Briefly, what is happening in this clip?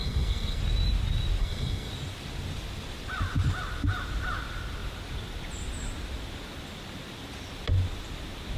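Open-air ambience with a few short, high, thin calls.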